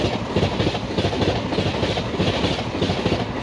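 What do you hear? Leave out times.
Indian Railways express train passing at high speed. Its horn sounds one long steady chord, growing louder.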